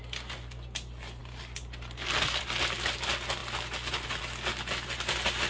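Zip-top plastic bag crinkling as it is handled with a few light rustles. About two seconds in it turns to dense, continuous crackling as the bag is shaken with chicken drumsticks and dry seasoning inside.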